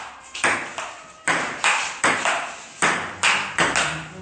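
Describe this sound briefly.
Table tennis ball striking paddles and the table in a rally.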